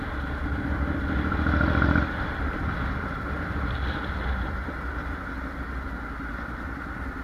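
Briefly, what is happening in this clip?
Honda NC750X DCT's parallel-twin engine running at low speed as the motorcycle rides through town streets, heard from on the bike.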